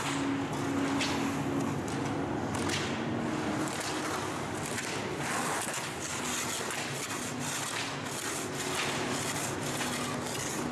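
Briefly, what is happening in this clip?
Ski edges scraping and rasping on hard-packed snow as skis carve quick slalom turns, a loud continuous hiss broken by sharper scrapes.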